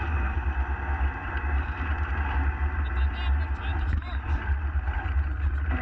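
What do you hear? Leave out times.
Onboard sound from a battery-electric Power Racing Series kart on the move: wind buffeting the microphone over a steady motor and drivetrain whine.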